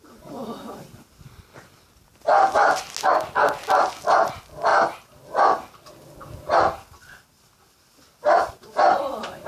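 A dog barking: a quick run of short barks starting a couple of seconds in, a few more barks spaced further apart, then another quick run near the end.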